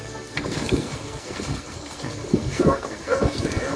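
Low rumble of wind and choppy harbour water, with indistinct voices talking briefly in the second half.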